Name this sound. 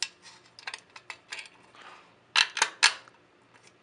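drill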